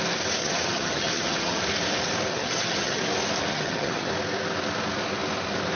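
Prawns in turmeric-tinted water and mustard oil simmering and sizzling in a cast-iron kadai over a low gas flame, stirred with a silicone spatula, over a steady low hum.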